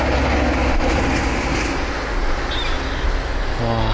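Wind buffeting the microphone: a low rumble under a broad rushing hiss, strongest in the first second and then easing a little.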